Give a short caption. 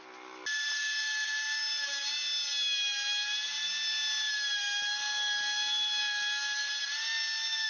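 Dongcheng electric plunge router running at high speed, a steady high whine that wavers slightly as the bit cuts along the edge of a pine door frame.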